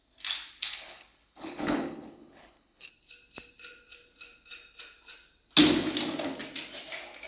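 Plastic hand-shower spray head and its flexible hose being handled and screwed together: knocks and rubs, a run of light clicks about three a second, then a louder stretch of rubbing and rustling of the plastic hose and head.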